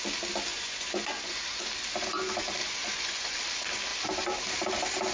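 Lamb chops sizzling on the Ninja Foodi Grill's hot grill grate as they are turned over with tongs. A steady hiss is broken by scattered clicks and knocks of the tongs against the grate and the meat.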